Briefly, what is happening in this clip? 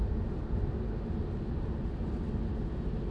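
Steady in-cabin drone of a 2018 Ford Mustang GT's 5.0 L V8 and its tyres on a wet interstate at highway speed.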